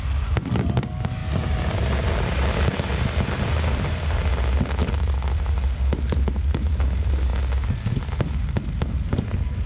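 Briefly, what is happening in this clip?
Fireworks display: shells launching and bursting in quick succession, dozens of overlapping booms and pops with crackle, with no break.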